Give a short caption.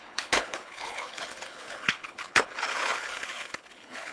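Skateboard wheels rolling on concrete and asphalt, broken by sharp clacks of boards popping and landing, several times over.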